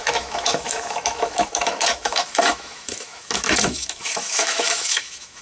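Sizzix Big Shot die-cutting machine being hand-cranked, its platform and cutting plates passing between the rollers to cut a circle die through cardstock: a run of irregular clicks, with louder knocks near the start and about three and a half seconds in.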